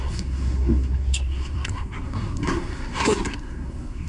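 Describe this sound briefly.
Refrigerant hose fittings and probes being handled on an air-conditioner condenser's service valves: scattered clicks, knocks and rubbing over a low rumble.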